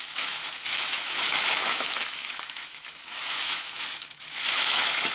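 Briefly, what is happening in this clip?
Foil (mylar) helium balloon crinkling and crackling as it is squeezed and crushed in the hands, in several surges; the balloon is nearly empty of helium.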